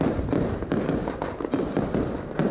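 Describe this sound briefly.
Aerial fireworks display.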